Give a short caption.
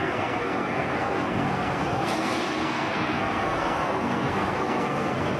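Tombstone's spinning horizontal bar weapon and drive motors, a steady mechanical whir.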